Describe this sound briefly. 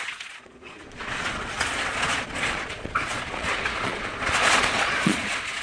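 Toilet paper and a thin cardboard box rustling and crinkling on and off as a baby grabs and pulls at them, with occasional small taps.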